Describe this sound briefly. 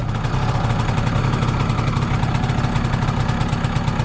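Vespa scooter engine running quietly with a few sharp clicks.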